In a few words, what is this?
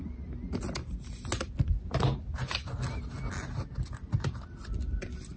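plastic sleeve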